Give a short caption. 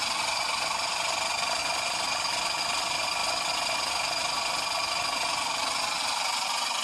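Jensen 20G toy steam engine running steadily on live steam: a continuous hiss and fast chuffing of the exhaust steam as it belt-drives a small dynamo lighting a 3-volt bulb.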